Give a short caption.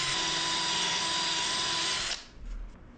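Power drill driving a screw into a wooden board.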